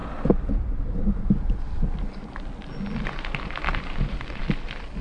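Wind buffeting the microphone at speed on a downhill run: a constant deep rumble, with scattered clicks and rattles over it.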